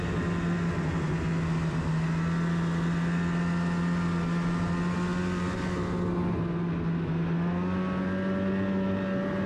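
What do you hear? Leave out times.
Snowmobile engine running under way, a steady drone whose pitch rises and falls a few times as the throttle is worked.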